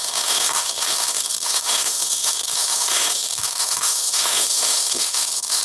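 Metal marbles clattering and clicking against each other as they are fed into, and roll along, the lanes of a plywood marble divider prototype. The marbles are moving very slowly along the lanes.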